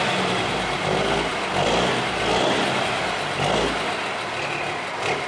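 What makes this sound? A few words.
truck engine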